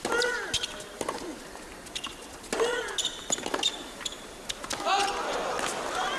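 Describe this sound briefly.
Tennis rally: a run of sharp racket-on-ball strikes, several of them followed at once by a player's short vocal grunt.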